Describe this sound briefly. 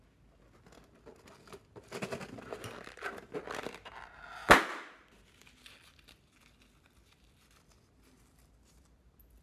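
Rubber balloons being handled, squeezed and cut open with scissors.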